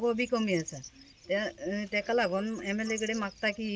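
A woman speaking, with a short pause about a second in.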